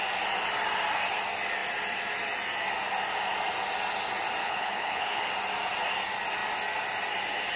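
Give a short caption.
Handheld electric hair dryer running steadily, blowing on long wet hair, its level shifting slightly as it is moved around the head.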